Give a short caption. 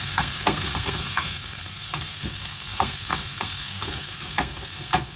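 Ground meat sizzling in hot oil in a nonstick frying pan.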